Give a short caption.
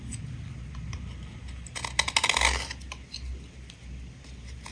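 Small serrated blade scraping a dried black coating off a rubber sole: faint, irregular scratchy strokes with short pauses between, as the crust flakes away.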